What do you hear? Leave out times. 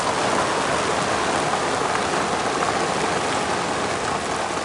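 Heavy thunderstorm rain pouring down steadily, so loud.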